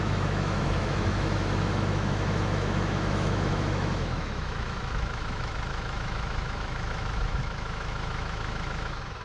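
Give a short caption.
Case IH 75C tractor engine running steadily at a fairly constant speed.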